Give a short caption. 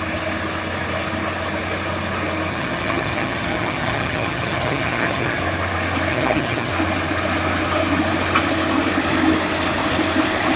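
Plasser & Theurer PBR-400U-RS ballast regulator's diesel engine running steadily with a constant low hum, over the rushing scrape of ballast stones pushed along by its plough.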